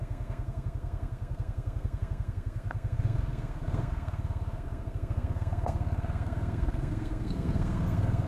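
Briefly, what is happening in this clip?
Yamaha motorcycle engine running at low speed with a steady low putter while riding a bumpy dirt track.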